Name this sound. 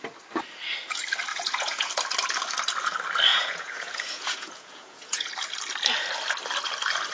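water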